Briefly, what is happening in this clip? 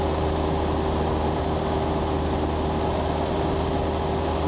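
Steady drone of a Cessna 172's engine and propeller in cruise, heard in the cabin.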